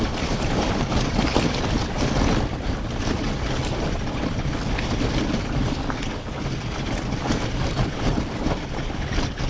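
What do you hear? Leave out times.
Honda CR500's single-cylinder two-stroke engine running along a rocky trail, with wind buffeting the microphone.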